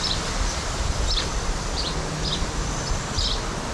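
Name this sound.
ambience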